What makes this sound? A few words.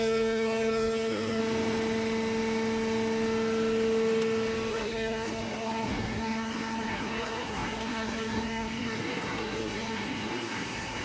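baler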